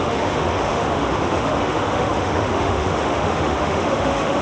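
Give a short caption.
Steady rushing of a fast river current flowing over rocks close by, an even wash of water noise.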